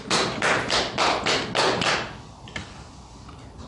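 A quick run of about seven sharp hand slaps, roughly three a second, stopping about two seconds in.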